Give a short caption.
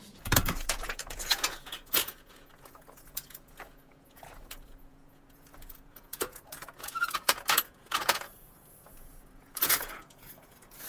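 Trim-coil sheet metal and a Tapco sheet-metal brake clinking and knocking as a flashing strip is handled, fed in and bent: irregular sharp metallic clicks and knocks.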